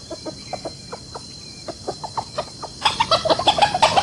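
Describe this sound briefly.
Chickens calling.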